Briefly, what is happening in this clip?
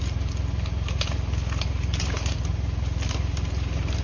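Knocks and clatter of live tilapia being handled, moved from the transport drums into a plastic crate.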